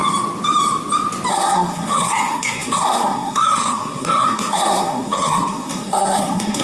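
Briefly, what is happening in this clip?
Small fluffy dog whining over and over in short high cries that dip in pitch, with light clicks of its claws on the perforated metal stair treads as it steps down.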